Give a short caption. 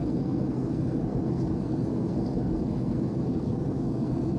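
Steady roar of a Boeing 757-232's jet engines and rushing air heard inside the cabin as the airliner climbs out after takeoff, with a low steady hum beneath it.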